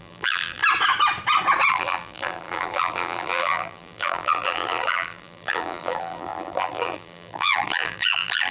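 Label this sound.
dog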